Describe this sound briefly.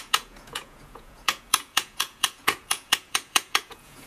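Light hammer taps on a punch, driving a steel pin out of a frame pillar of a brass clock movement.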